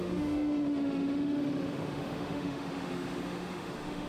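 Liebherr wheel loader's diesel engine running steadily as the machine drives over a silage clamp, with a clear hum that rises slightly about half a second in and then eases off.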